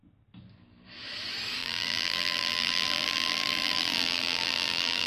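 Power drill running steadily as it bores pilot holes deeper into a wooden boat transom. It starts about a second in and winds down near the end.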